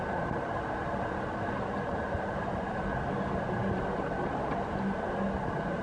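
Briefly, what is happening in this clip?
Model freight train cars rolling steadily along the layout track: a continuous rumble of wheels on rail, with a steady high hum and an occasional small click.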